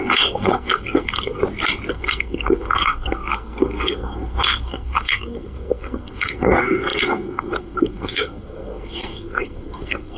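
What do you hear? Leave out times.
Close-miked eating sounds: irregular wet chewing, smacking and crunching of a mouthful of chicken curry and pulao rice, with fingers squishing and mixing rice and gravy on the plate.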